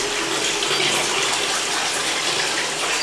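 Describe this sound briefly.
Hot-spring water running steadily into an onsen bath, an even splashing pour.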